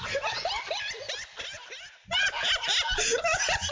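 People laughing hard in repeated short giggling bursts. The laughter dies away about two seconds in and then breaks out again loudly.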